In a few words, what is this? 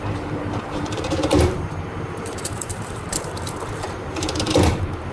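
wire connector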